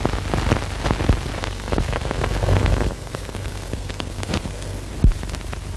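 Crackle and hiss of an old newsreel soundtrack, with scattered clicks and pops over a low hum and no programme sound; one louder pop comes about four and a half seconds in.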